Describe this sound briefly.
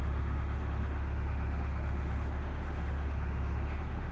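Diesel engine of a New Holland LB75B backhoe loader running steadily while it lifts a ditch bucket on a chain, its low drone swelling louder at a few points.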